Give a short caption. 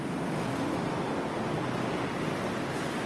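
Steady road traffic on a busy city street: cars and taxis driving past, a continuous hum of engines and tyres.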